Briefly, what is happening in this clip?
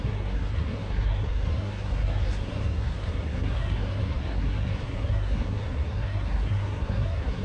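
Steady low engine hum of a cruise ship underway, with wind buffeting the microphone and water noise.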